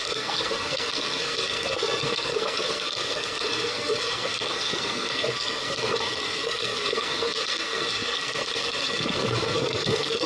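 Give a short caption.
Underwater reef ambience heard through a dive camera's housing: a steady crackling hiss.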